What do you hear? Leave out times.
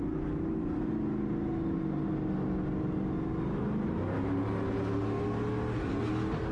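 Stadium Super Truck's V8 engine racing flat out, its pitch climbing as it accelerates and dropping back again and again as the driver lifts and gets back on the throttle.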